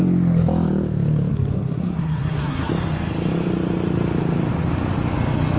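Traffic of small motorcycles and scooters riding past at close range, several engines running together. One rides past loudest near the start, then a steady mixed engine hum continues.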